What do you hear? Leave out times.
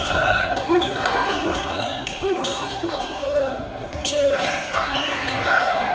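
Indoor basketball game sounds: a basketball bouncing on a hardwood court amid players' and spectators' voices, echoing in a large gymnasium.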